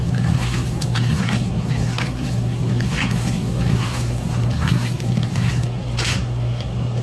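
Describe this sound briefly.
Hands handling diced raw chicken breast, mixing it and laying the pieces out on a paper-lined oven pan.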